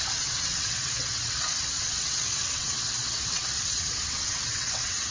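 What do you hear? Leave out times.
Marinated chicken pieces, shallots and curry leaves sizzling steadily in hot oil in a nonstick wok as they are stirred with a spatula, with a few faint clicks.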